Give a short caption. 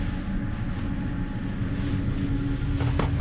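Steady low rumble and hum of a moving SBB intercity train heard from inside the passenger carriage. Scattered clicks and knocks sit over it.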